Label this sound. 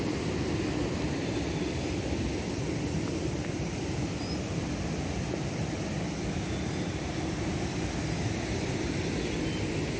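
stream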